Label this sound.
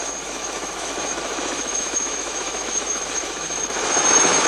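helicopter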